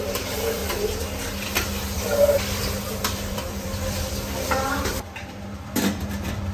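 Light clinks of stainless steel cookware as plates of idiyappam are set into a steamer pot and a steel lid is put on, over a steady low hum that drops away about five seconds in.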